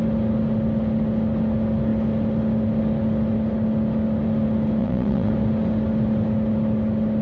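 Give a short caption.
Dodge Charger V6 engine droning at a steady highway cruise, heard from inside the car over road and wind noise.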